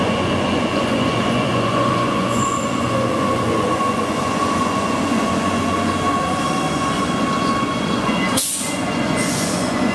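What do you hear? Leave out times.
Queensland Rail electric multiple unit running in to a platform and slowing: a steady rumble under whining and squealing tones that slide slowly in pitch, mostly falling.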